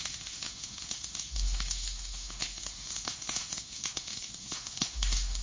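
Piles of dry cut brush and straw burning, with a dense, irregular crackling and popping.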